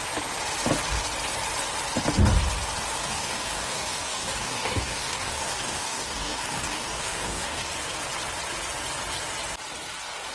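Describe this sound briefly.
Spiced egg-curry sauce sizzling and bubbling in a frying pan: a hiss that grows gradually quieter.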